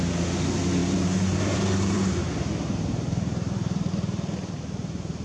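A motor engine running nearby, a steady low hum that is loudest about two seconds in and then drops away.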